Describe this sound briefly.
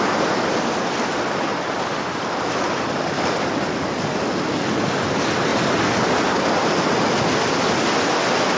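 Baltic Sea surf breaking on a beach.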